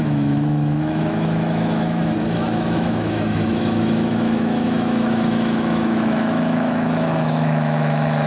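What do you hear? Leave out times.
Dodge Ram pickups' Cummins turbodiesels held at steady high revs under heavy load, each pulling a weight-transfer sled.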